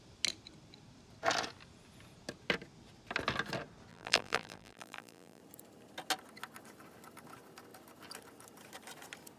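The plastic deck plate of a Razor electric scooter being set back over the battery compartment and screwed down by hand with a screwdriver: a series of clicks and knocks, loudest between about one and a half and four and a half seconds in, then lighter rapid ticking.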